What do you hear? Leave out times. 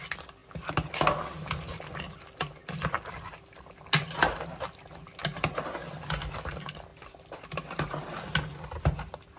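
Metal utensils clinking and scraping against a cooking pot, with irregular knocks.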